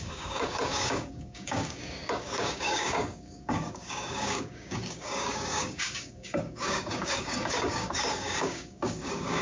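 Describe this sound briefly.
Drawknife pulled in repeated strokes along a piece of hard hickory, shaving it; each stroke is a scraping cut.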